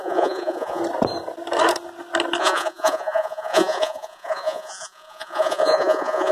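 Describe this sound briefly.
Small electric motor and gear drivetrain of a scale RC crawler, a Fusion 1800kv brushless motor, whining in short bursts under throttle as the truck crawls through a dirt rut, with a couple of sharp knocks.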